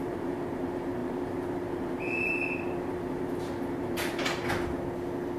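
A JR East 115 series electric train standing at a platform, its onboard equipment giving a steady two-note hum. A short high beep comes about two seconds in, and a quick run of sharp clacks comes about four seconds in.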